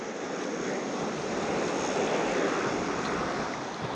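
Surf washing onto a sandy beach: a steady rushing that swells to its loudest midway and then eases off.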